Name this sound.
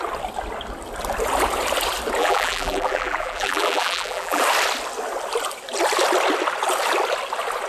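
sea waves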